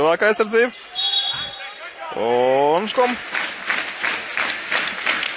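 Basketball bouncing on a hardwood gym court during play, with clicks coming thick and fast in the second half, under a man's voice.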